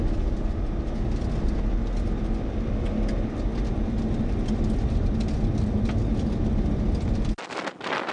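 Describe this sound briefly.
Steady low rumble of road and engine noise inside a moving car.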